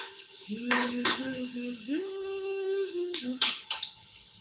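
A metal spoon stirring in an aluminium pot of oil and whole spices, clinking sharply against the pot several times. Between the clinks a sustained pitched tone, rising in a step about halfway through, lasts about three seconds.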